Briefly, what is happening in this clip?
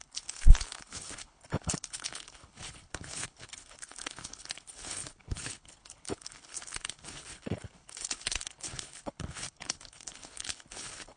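Slime being squeezed and worked by hand, a dense run of wet crackles and pops as air bubbles trapped in it burst.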